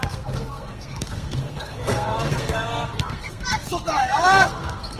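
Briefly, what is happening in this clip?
Basketball bouncing on an outdoor court, under several overlapping voices calling out throughout.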